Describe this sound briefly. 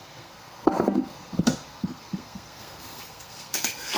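Metal spatula knocking and scraping against a large metal wok while fried rice is turned over.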